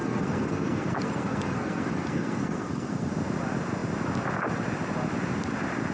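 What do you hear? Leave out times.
Steady distant rumble of the Space Shuttle's rocket boosters and main engines during ascent, heard from the ground, with a few short clicks scattered through it.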